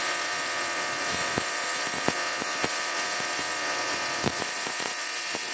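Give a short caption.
AC TIG welding arc on aluminum from an HTP Invertig 221, a steady electric buzz with irregular crackling ticks, held unbroken as a continuous bead is run over the tacks.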